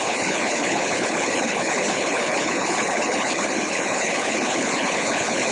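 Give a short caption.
Forest stream water rushing over rocks.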